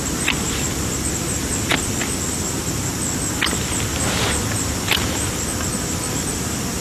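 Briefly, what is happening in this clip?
Hand shears snipping through weed stems.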